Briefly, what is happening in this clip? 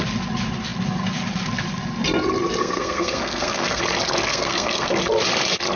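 Water being poured into a pot of browned pork, carrot and onion: a steady splashing hiss.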